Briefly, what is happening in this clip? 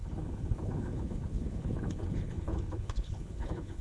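Wind rumbling and buffeting on an outdoor camera microphone.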